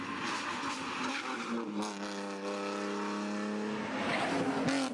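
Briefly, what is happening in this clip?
BMW E30 rally car engine at hard throttle.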